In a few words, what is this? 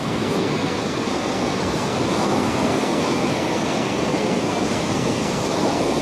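ocean surf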